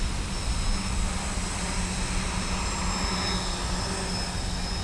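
Electric motor and propeller of a small RC aircraft in flight under steady throttle: a constant drone with a thin high whine over hiss.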